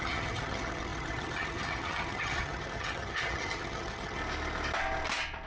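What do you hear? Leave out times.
Compact tractor engine started with the key.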